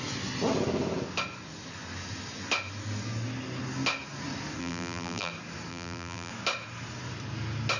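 Sledgehammer striking the steel truck suspension trunnion assembly, six blows about 1.3 seconds apart, each with a brief ring, over the steady hiss of a gas torch heating the part.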